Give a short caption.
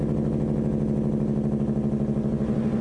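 Freightliner Classic XL semi truck's straight-piped diesel engine running steadily under way.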